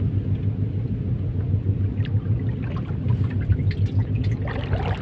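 Water sloshing and lapping against a small outrigger boat's hull over a steady low rumble, with faint ticks from the handline being worked.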